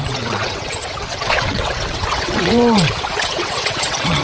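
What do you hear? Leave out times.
Shallow stream water rushing and splashing over a rock bed.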